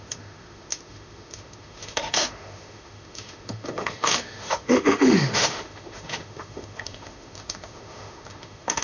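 Small metal parts of a Cold Steel Ti-Lite folding knife (screws, steel liners, handle scales) clinking and clattering on a wooden table as the knife is taken apart. Scattered single clicks, with a louder run of clatter about three and a half to five and a half seconds in.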